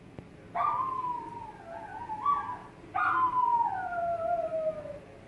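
White miniature schnauzer howling: three long howls, each starting high and sliding slowly down in pitch, the last one beginning near the end.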